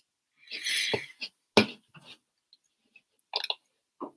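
A few faint, scattered computer-mouse clicks, with a short soft breath about a second in.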